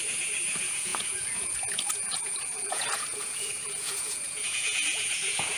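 Pond water sloshing and trickling as a cloth net is dragged through it by hand, with small scattered splashes. A faint steady high-pitched hum runs behind it.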